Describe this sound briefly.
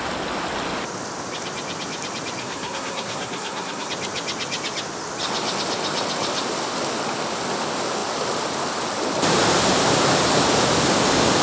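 Waterfall rushing.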